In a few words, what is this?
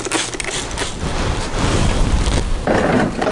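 spray bottle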